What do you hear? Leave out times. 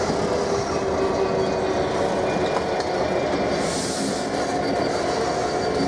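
Class 66 diesel-electric locomotive with its EMD two-stroke V12 engine, pulling away under power with a train of car-carrier wagons, growing steadily louder as it draws up and passes.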